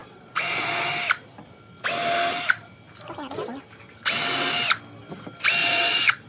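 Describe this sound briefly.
Cordless drill-driver driving screws into a wooden table frame.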